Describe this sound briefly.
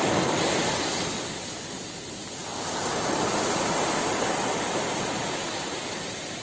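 Small sea waves breaking and washing up a sandy beach.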